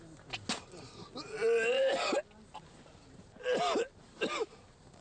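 A man coughing in several separate short bursts, with a longer voiced cough about a second in; his throat is irritated by CS gas.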